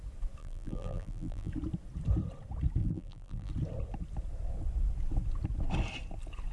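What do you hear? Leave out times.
Sea water sloshing and gurgling around an action camera that is underwater and at the surface in turn, with a steady low rumble and irregular knocks.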